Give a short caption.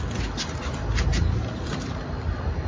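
Clear plastic wrapping on car rain visors crinkling and crackling in short bursts as the wrapped pieces are handled, over a steady low rumble.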